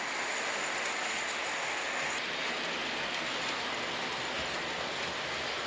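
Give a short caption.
1929 Ives Olympian tinplate toy electric train running on metal track: a steady, even rushing rattle of wheels and motor.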